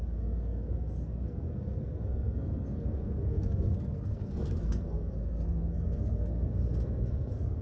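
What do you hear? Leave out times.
Steady low rumble of a moving road vehicle, running on without a break.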